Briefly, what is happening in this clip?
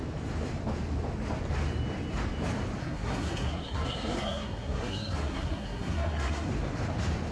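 R42 subway cars rolling along the platform: a steady low rumble of wheels on rail, with a rapid run of clicks as the wheels cross rail joints.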